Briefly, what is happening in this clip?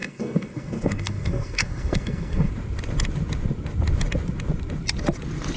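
Handling and rubbing noise on a body-worn camera as the wearer moves, with scattered clicks and knocks and footsteps.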